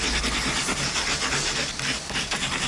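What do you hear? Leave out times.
Continuous close rubbing and scratching of paper, dense with small scratchy strokes, as hands work on a paper mask. A faint low hum sits underneath.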